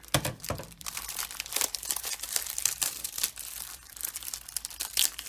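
Clear plastic packaging of diamond painting kits crinkling and rustling in irregular bursts as hands pull the taped-together packs apart, with a light knock about half a second in.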